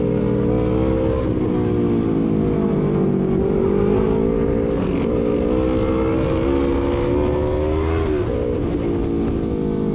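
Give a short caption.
Motorcycle engine running under way, its pitch climbing and dipping several times as the rider works the throttle and gears, over a steady rush of road noise.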